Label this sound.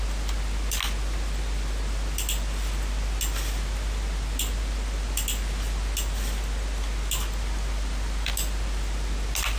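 computer mouse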